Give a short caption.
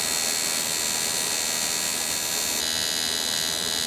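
AC TIG welding arc on aluminium, a steady electric buzz held without a break while the bead is laid.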